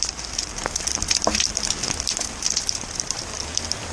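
Monsoon raindrops hitting wet paving close to the microphone: an irregular patter of sharp ticks over a faint hiss of rain, stopping near the end.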